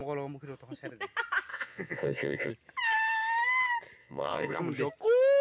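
A person's high-pitched squeal, held for about a second and wavering, then a loud yell that rises in pitch near the end, between bits of talk.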